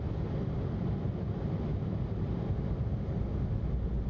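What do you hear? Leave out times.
Airliner cabin noise: the steady low rumble of the engines and rushing air heard from a window seat as the plane comes in on approach.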